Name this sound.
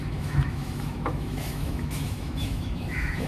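bird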